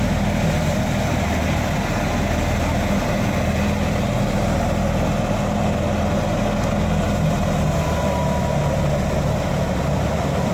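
Ghazi tractor engine running steadily under load, driving a Diamond wheat thresher as wheat sheaves are fed into it: a continuous, even machine drone.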